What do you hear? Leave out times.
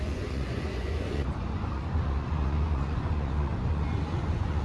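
Street traffic with a motor vehicle running close by: a steady low rumble that grows gradually louder.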